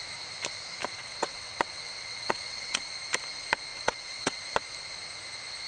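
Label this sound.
hand saw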